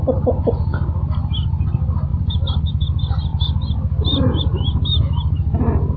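A chicken clucks five times in quick succession, then a small bird chirps repeatedly, high and rapid, about four chirps a second. A steady low hum runs underneath.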